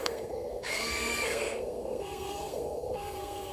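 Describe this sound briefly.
Small electric motors and gears of a radio-controlled model excavator whining as it works, in short runs that start, stop and rise and fall in pitch.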